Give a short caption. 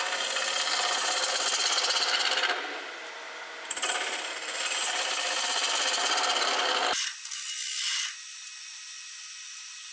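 Wood lathe running steadily while a carbide cutter hollows a spinning walnut bowl blank.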